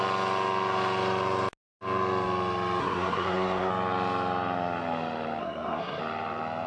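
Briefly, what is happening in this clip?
Paramotor engine and propeller droning in flight.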